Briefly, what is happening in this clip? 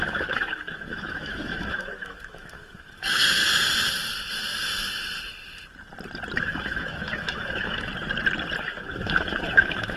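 Scuba diver breathing underwater through a regulator, heard from the diver's own camera.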